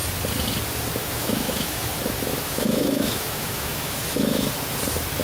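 Somali cat purring faintly while being stroked, the purr swelling in soft pulses a second or two apart, strongest around the middle. It is a contented purr from a relaxed cat enjoying the petting.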